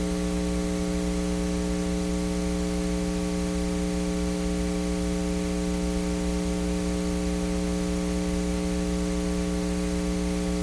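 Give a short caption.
Steady electrical mains hum with a buzzy edge and a faint hiss, unchanging throughout, with no speech or room sound audible over it.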